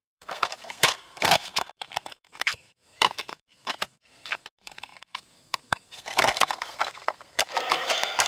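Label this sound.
toy bus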